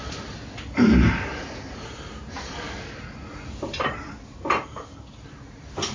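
A person breathes out heavily once, about a second in. A few faint clicks and knocks follow later.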